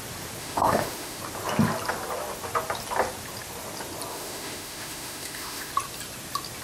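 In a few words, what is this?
dripping liquid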